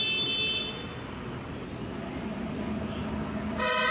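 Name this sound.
horn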